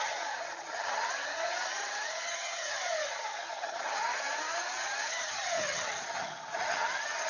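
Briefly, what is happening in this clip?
Ryobi 14-inch 40-volt brushless battery chainsaw cutting through a spruce log. Its motor whine rises and falls in pitch as it cuts.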